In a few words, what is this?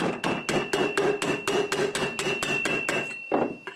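hammer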